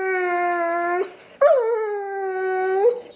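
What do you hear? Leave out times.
Pit bull howling in long drawn-out notes.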